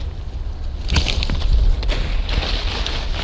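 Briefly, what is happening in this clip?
Leaves and shoots of a young fruit tree rustling as they are handled during pruning.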